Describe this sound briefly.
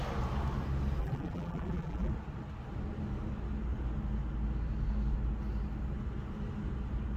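Road and engine noise inside a car cruising on a highway.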